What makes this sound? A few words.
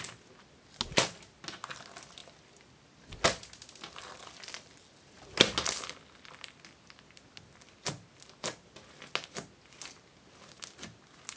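slime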